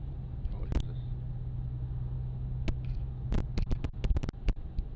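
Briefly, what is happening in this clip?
Steady low drone of a car driving, heard inside the cabin.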